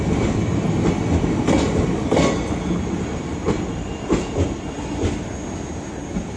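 Passenger train coaches rolling past, wheels clattering over the track over a steady rumble. There are two loud clacks about two seconds in, then fainter ones as the last coach goes by and the sound fades.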